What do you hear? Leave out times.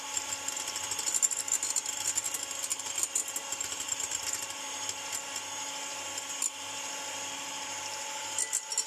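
Electric hand mixer running steadily with a motor whine, its beaters whipping egg whites into meringue in a glass bowl, with irregular clicks and rattles throughout.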